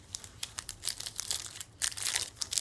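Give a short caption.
Foil wrappers of 2023 Bowman Hobby baseball card packs being torn open and crinkled by hand, in irregular crackling bursts.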